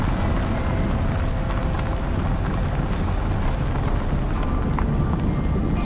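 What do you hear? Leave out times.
Steady, loud low rumbling noise that fluctuates constantly, with faint steady tones underneath.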